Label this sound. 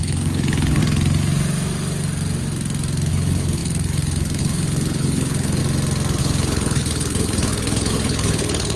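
lawn mower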